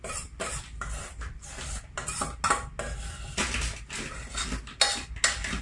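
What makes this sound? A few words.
spoon and bowl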